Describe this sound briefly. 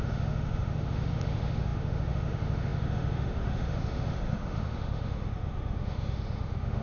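Indian Chief Vintage's air-cooled V-twin engine running at low revs with distinct, rapid firing pulses.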